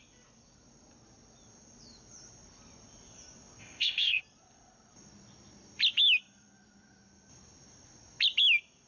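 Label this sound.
bulbul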